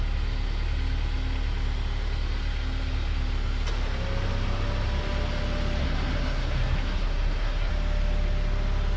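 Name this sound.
car engine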